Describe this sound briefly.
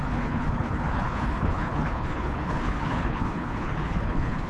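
Outdoor city ambience: a steady low rumble of distant traffic.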